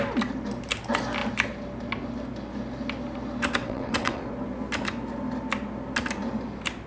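Irregular sharp clicks of a computer keyboard and a K World Gaming Orion M1 gaming mouse being worked fast during play, some in quick pairs, with a quieter stretch around one and a half to two and a half seconds in.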